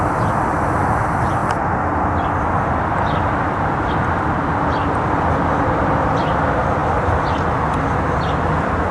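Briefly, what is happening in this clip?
Steady outdoor background hum of distant traffic.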